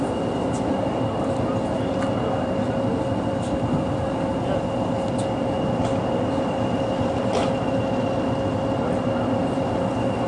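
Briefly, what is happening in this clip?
Class 20 diesel locomotive's English Electric eight-cylinder engine idling steadily with the train stood in the platform, a constant hum carrying a steady whistle.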